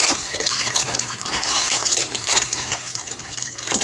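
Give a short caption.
Water sloshing and splashing against a small wooden outrigger boat's hull, with irregular sharp splashes and drips as a fishing longline is hauled in by hand.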